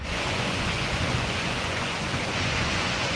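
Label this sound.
flowing water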